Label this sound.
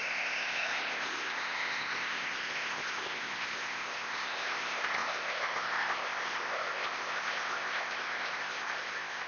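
applause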